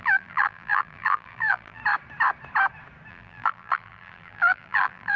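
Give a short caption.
Turkey yelping.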